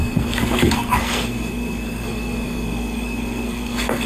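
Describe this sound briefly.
Paws and claws of a Labrador retriever and a Siamese kitten tapping and scrabbling on a hardwood floor during rough play.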